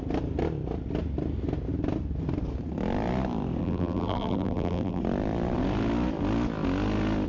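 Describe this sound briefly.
Yamaha Raptor 700R sport quad's single-cylinder engine riding a dirt trail, revving up and down under throttle with several sharp revs.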